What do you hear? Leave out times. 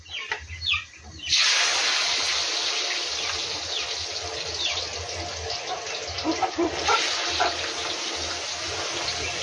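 Chickens clucking.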